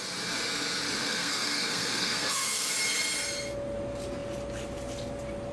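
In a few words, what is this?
machine hum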